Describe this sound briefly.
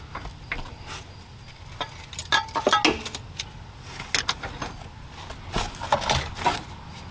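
Metal tools and bolts clinking and rattling as they are handled, in scattered clusters of sharp clicks and knocks.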